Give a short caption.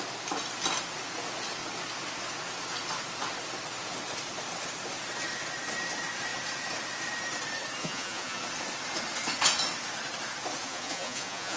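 A steady hiss with a few faint, scattered clicks and rustles.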